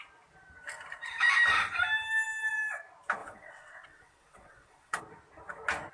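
A rooster crows once about one and a half seconds in, ending on a long held note. It is followed by a few sharp clicks as a screwdriver works at the terminals of a plastic junction box, the loudest near the end.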